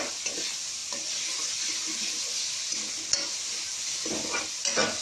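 Sliced mango frying in hot oil in a metal kadai, sizzling steadily while a spatula stirs it, with irregular scrapes of the spatula against the pan.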